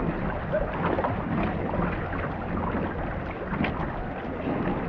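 Paddles stroking through river water beside a marathon racing canoe: a steady splashing wash with short splashes from the strokes, over a low rumble of wind on the microphone.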